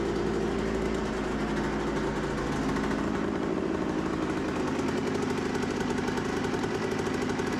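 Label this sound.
dirt bike engine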